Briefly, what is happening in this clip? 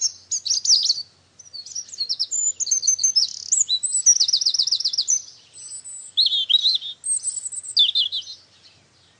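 Songbirds singing.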